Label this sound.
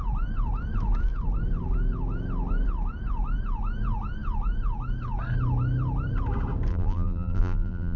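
siren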